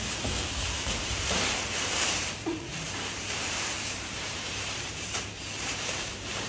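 Plastic garbage-bag costume crinkling and rustling as the wearer swings his arms, with a few louder rustles in the first half, over a steady hiss.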